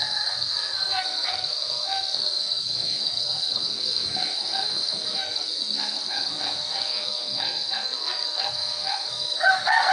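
A rooster crows once, loud and drawn out for nearly two seconds, about nine and a half seconds in. A fainter call comes near the start. Under it runs a steady high-pitched buzz.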